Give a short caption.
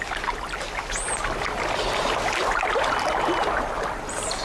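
Giant otters swimming and splashing through lake water, an uneven sloshing and splashing.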